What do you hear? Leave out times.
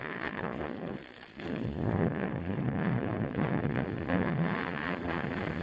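Wind rushing over a helmet-mounted action camera's microphone as a Santa Cruz Nomad mountain bike descends a dirt trail, mixed with tyre noise and the bike's rattling as many small clicks and knocks.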